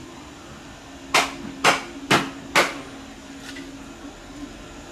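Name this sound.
knock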